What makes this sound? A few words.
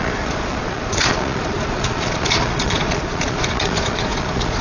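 paper handling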